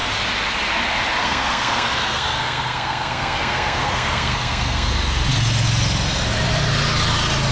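A motor vehicle driving on the road: a steady rumble of engine and road noise that swells louder about two-thirds of the way through.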